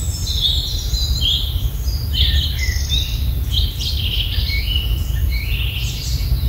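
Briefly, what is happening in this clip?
Birdsong: several songbirds chirping and singing continuously in overlapping high phrases.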